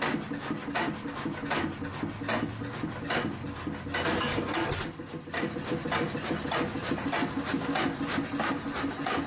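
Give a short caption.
New Holland 1½ hp hit-and-miss engine running.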